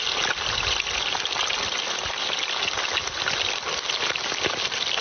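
Chicken wings deep-frying in a large wok of hot oil: a steady, dense sizzle of bubbling oil with fine crackling throughout.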